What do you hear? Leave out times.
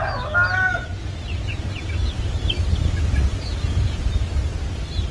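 Chicks peeping almost constantly with short, high, falling chirps while they peck at scattered grain.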